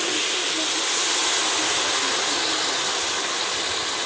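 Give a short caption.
Water hitting hot ghee and sugar in an aluminium kadhai of roasted vermicelli, hissing and sizzling steadily as it flashes into steam.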